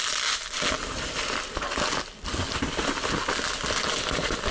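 Plastic bubble wrap and packing tape crinkling and crackling as a parcel is cut open and the wrapping is pulled back from a cardboard box, with a louder rustle right at the start.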